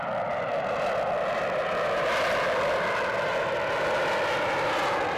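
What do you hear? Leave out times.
F-35B Lightning II's single F135 turbofan jet engine during flybys.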